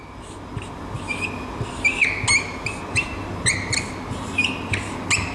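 Dry-erase marker squeaking on a whiteboard while writing: a run of short, high squeaks and little strokes, a few each second, as the letters are drawn.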